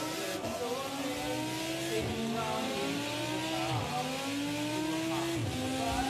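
Race-car engine sound revving up through the gears: the pitch climbs, drops back sharply and climbs again three times. The toy car is electric, so this is a recorded engine sound, not the toy's motor.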